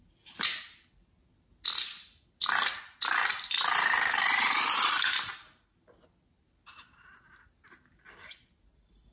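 Liquid slime mix squirting and sputtering out of a balloon's cut neck into a glass bowl: a few short spurts, then a steady rush of about two seconds as the balloon empties. Faint rustling of the emptied rubber balloon follows.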